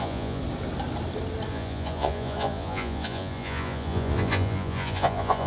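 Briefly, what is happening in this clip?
Masala paste and spices sizzling in hot oil in a large aluminium kadhai: the base of a fish gravy frying. A metal ladle stirs and scrapes, with scattered sharp clinks against the pan.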